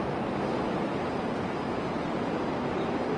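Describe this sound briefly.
Steady, even rushing noise of light rail and road traffic, with a Hong Kong Light Rail car rolling away along the track.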